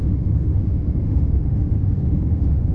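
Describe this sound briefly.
Boeing 777 cabin noise during the climb after takeoff: the jet engines and rushing air make a loud, steady low rumble heard from inside the cabin.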